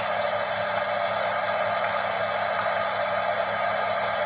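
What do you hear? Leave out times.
Small electric blower fan running steadily, blowing air through a hose onto a phone's logic board to cool it after soldering.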